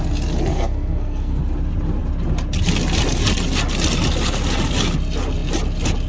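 Scrubbing and scraping on a van's windows as they are washed, over a steady low hum; the scraping grows busier about two and a half seconds in.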